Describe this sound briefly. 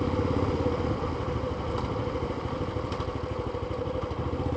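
Yamaha FZ25 motorcycle's single-cylinder engine running steadily as the bike rides along.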